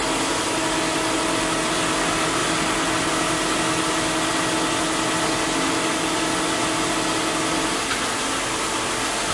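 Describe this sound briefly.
1946 Kearney and Trecker Model 2K milling machine running, its table moving on rapid traverse.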